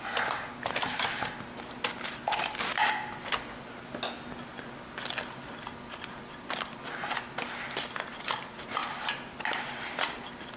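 Graham cracker crumbs being pressed and scraped into a foil-lined metal pan with a metal spoon, then with a stainless steel measuring cup: irregular soft crunches, scrapes and light clicks, the sharpest click about three seconds in.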